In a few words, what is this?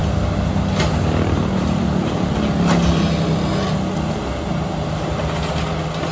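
excavator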